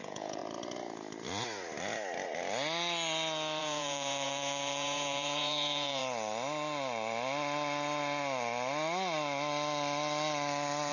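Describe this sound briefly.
Dolmar PS-5100S 50cc two-stroke chainsaw with a 20-inch bar and full-chisel chain running at high revs while cutting through a hackberry log. The engine pitch sags and recovers again and again as the chain is loaded in the cut.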